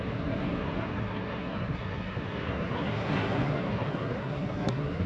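Sea surf washing ashore with wind, a steady rushing that swells briefly about three seconds in.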